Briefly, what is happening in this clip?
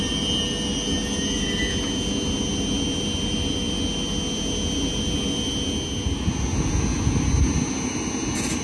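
Thameslink Class 700 electric multiple unit moving along the platform: a steady high electric whine over wheel-on-rail rumble.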